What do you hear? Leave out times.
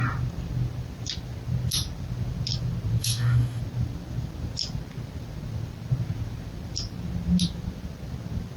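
A fine blade scoring thin cuts into a hard bar of soap, making faint, crisp clicks that come irregularly, a few at a time.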